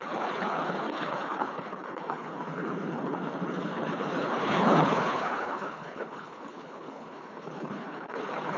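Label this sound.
ocean waves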